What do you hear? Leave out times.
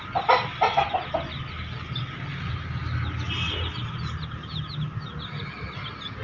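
Aseel chickens clucking and calling.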